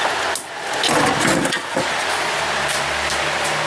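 Heavy metal amplifier chassis being flipped over on a workbench: several clunks, scrapes and rattles of the metal cabinet in the first two seconds, then a steady low hum.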